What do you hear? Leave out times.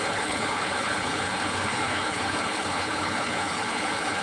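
Gas burner running with a steady rushing noise under a bare sheet-iron wok, heating it during seasoning to burn off its paint coating.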